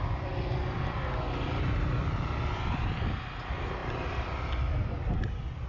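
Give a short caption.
A car engine running close by.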